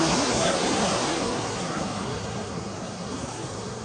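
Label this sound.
ocean waves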